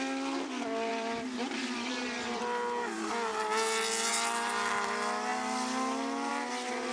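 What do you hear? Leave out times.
Historic Formula 2 single-seater racing cars running at high revs as they pass. The engine notes climb and drop back again and again through gear changes and lifts for the corners.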